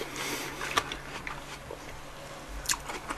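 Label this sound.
eating watermelon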